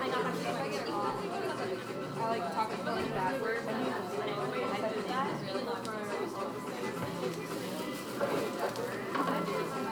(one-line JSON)
{"title": "New Paltz, NY, USA - Starbucks", "date": "2016-10-27 13:50:00", "description": "Starbucks is attached to the Parker Theater and is a social gather spot for students to study and socialize. The recording was taken using a Snowball condenser microphone and edited using Garage Band on a MacBook Pro. It was taken during a busy time of day and while it was raining outside.", "latitude": "41.74", "longitude": "-74.08", "altitude": "108", "timezone": "America/New_York"}